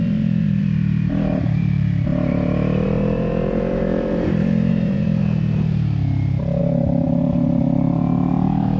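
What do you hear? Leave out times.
2020 Kawasaki Ninja 400's parallel-twin engine heard from on board at speed, its pitch rising and falling again and again as the rider accelerates out of each corner and rolls off into the next.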